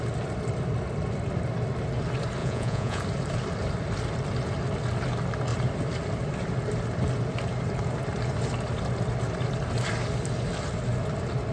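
Tofu, natto and egg frying in an iron wok on an induction hob, stirred with a spatula that scrapes the pan now and then, over a steady low hum.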